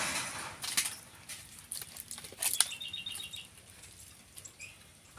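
Plastic water bottle handled and crinkled, with a few sharp clicks, then its screw cap twisted open with a quick run of small ticks about three seconds in.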